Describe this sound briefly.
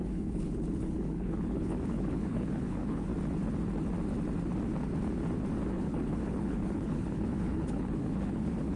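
Loud, steady jet engine noise and runway rumble heard from inside the cabin of a Ryanair Boeing 737 decelerating on the runway after touchdown, ground spoilers up and engines in reverse thrust.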